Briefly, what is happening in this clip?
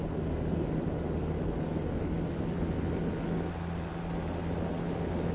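Minari Stratos 400cc two-stroke boxer-twin paramotor engine and propeller running steadily in cruising flight, a constant low-pitched drone that holds even throughout.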